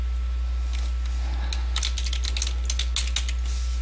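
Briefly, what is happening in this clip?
Computer keyboard typing.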